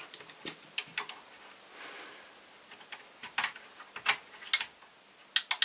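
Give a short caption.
Irregular clicks, taps and light rattles of the hard plastic chassis and parts of a Vorwerk VR100 robot vacuum being handled during disassembly.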